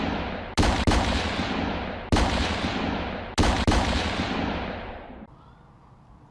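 Six gunshot sounds with long echoing tails, coming as one shot, two quick shots, one shot, then two quick shots. The last tail fades out about five and a half seconds in.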